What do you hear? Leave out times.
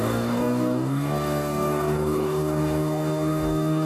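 A speedboat's outboard motor revving under way, its pitch surging up and down.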